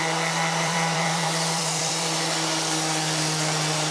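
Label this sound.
orbital sander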